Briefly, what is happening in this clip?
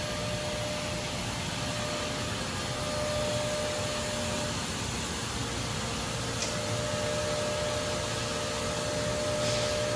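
Haas TM-1 CNC toolroom mill running under power, a steady mechanical hum with a faint whine.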